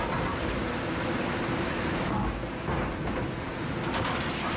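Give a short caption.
A metal scrubber rasping over aluminium sheet pans, with scattered knocks and clanks of the pans and racks, over a steady drone of commercial dish-room machinery.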